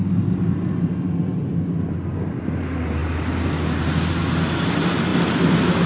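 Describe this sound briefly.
Caterpillar 120K motor grader's diesel engine working under load as the blade pushes soil into a pipe trench.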